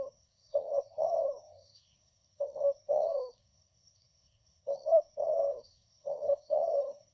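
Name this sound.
dove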